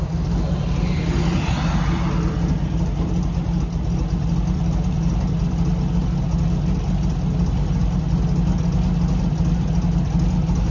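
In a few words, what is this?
car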